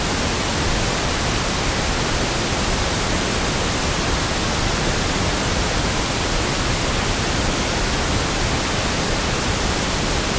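Pink noise played as a demonstration signal: a steady, even hiss with all frequencies mixed together.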